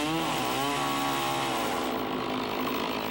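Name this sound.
chainsaw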